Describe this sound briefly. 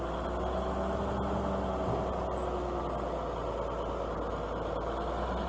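M816 military wrecker's diesel engine running as the truck drives slowly with a concrete slab slung from its boom, growing steadily louder as it comes close.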